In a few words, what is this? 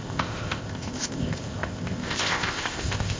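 paper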